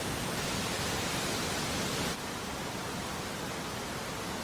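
Swollen floodwater rushing in a steady noise. About two seconds in it cuts to a slightly quieter rush of water.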